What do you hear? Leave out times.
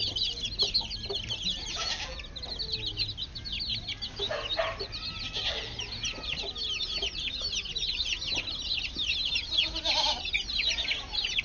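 Chickens clucking.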